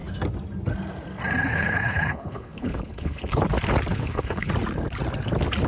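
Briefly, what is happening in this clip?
Small sailboat under way in rough water: a steady rush of wind and water, with repeated short, high squeaky creaks from the boat's gear.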